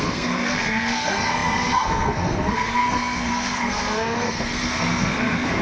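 Two drift cars circling close together at full lock, their engines revving up and down over and over while the tyres squeal and skid.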